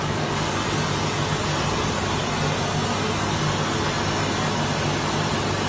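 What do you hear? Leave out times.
DIY vapour (wet sand) blasting cabinet blasting a motorcycle crankcase: a steady hiss of the air-and-abrasive jet with a steady low hum underneath.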